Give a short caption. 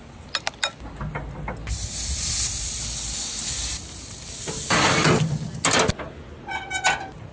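Cooking sounds: a utensil clinking against a glass mixing bowl several times, some strikes ringing out, and stretches of sizzling from chicken drumsticks on a grill grate.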